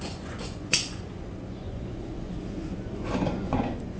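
Large fabric shears snipping through draping fabric: several quick cuts in the first second, the last a sharp click of the blades closing. A few softer handling sounds follow near the end.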